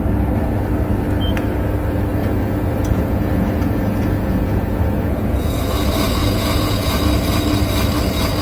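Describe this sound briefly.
Metal lathe turning the scratched steel piston of a hydraulic cylinder with a carbide insert tool. The machine hums steadily throughout.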